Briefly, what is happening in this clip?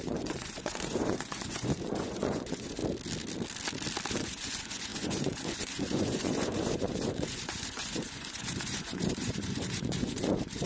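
Wind buffeting a moving action-camera microphone in irregular gusts, over the crunch and rattle of a mountain bike rolling across rocky dirt singletrack.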